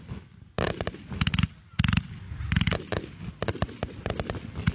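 Fireworks display: aerial shells bursting in quick volleys of sharp bangs, one cluster after another, coming thickest in the second half.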